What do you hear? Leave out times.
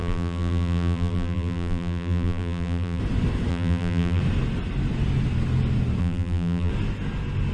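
A Yamaha naked motorcycle's engine running on the move.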